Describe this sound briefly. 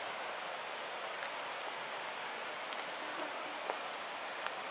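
A steady, high-pitched insect chorus that runs on without a break.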